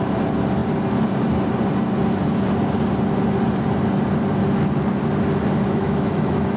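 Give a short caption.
Scania N113DRB double-decker bus's rear-mounted 11-litre six-cylinder diesel engine running with a steady, unchanging drone.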